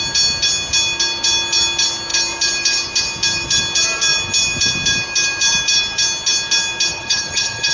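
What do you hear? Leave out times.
Level crossing warning bells ringing in rapid, even strokes with steady ringing tones.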